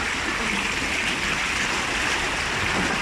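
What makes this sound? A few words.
sea waves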